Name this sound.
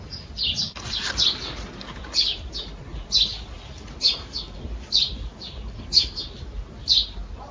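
bird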